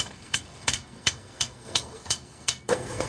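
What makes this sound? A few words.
hammer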